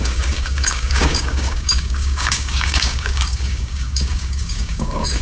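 Footsteps crunching and rustling through dry leaf litter and undergrowth, a scatter of irregular crackles and snaps, over a steady low rumble.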